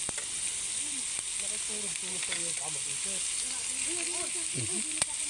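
Pork slices sizzling steadily on an electric grill pan, with a few sharp clicks of metal tongs on the grill as the pieces are turned; the loudest click comes near the end.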